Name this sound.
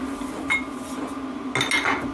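spanner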